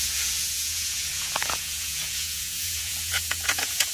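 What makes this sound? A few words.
fuse box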